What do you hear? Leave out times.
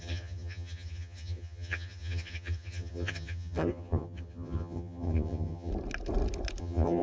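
Muffled underwater noise picked up by a camera in its waterproof housing: water rushing and gurgling past it in several longer swells, with many sharp clicks and knocks throughout.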